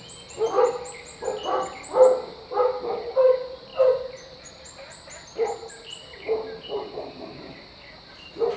Crowing sounds, Bird calls, Frogs chirping, Early morning
Zoom H2n MS+XY
Nantou County, Taiwan